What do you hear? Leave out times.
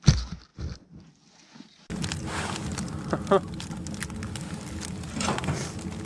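Balsam fir boughs being laid on snow.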